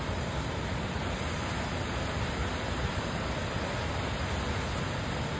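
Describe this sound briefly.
Cascading waterfall tumbling down a rocky gorge: a steady, even rush of falling water.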